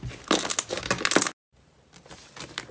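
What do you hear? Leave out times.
Slime being squeezed, pressed and stretched by hand: dense crackling and popping of trapped air, in clusters with a few quieter stretches between them.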